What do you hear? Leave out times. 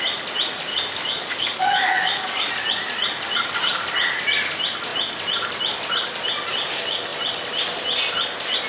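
Outdoor bird sounds.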